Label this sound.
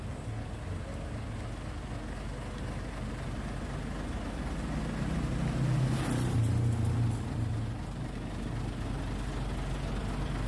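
truck engine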